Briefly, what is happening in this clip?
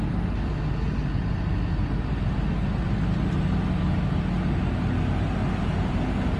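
Heavy mining machinery running steadily, with a deep engine hum under a broad rumble.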